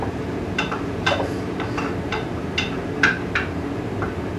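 A metal spoon clinking against a baby-food bowl, about ten light, irregularly spaced clinks over a few seconds, over a steady low hum.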